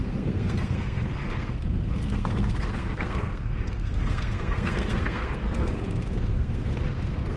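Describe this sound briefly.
Mountain bike ridden down a rough trail: heavy wind rumble on the camera microphone over tyre noise, with frequent knocks and rattles from the bike over rough ground.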